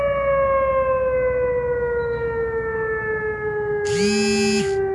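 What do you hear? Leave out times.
Outdoor warning siren winding down, its single steady tone sliding slowly and evenly lower in pitch.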